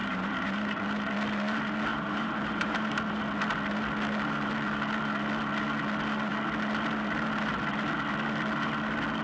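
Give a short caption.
Steady engine drone of a moving vehicle, holding nearly the same pitch throughout, with a few sharp clicks or knocks at intervals.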